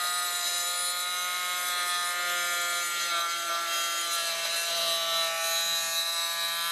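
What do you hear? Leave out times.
Electric saw running steadily as it cuts through the car's 12 V battery tray, a loud motor whine over the cutting.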